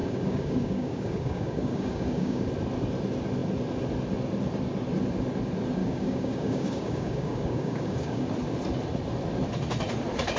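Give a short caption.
LHB passenger coach running on the track.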